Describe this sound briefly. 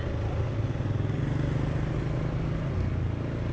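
Motorbike engine running at low, steady cruising speed, heard from the rider's seat over street noise.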